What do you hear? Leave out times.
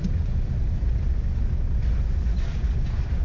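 A car's engine and road noise are heard from inside the cabin, driving on a wet dirt road. The engine note rises a little.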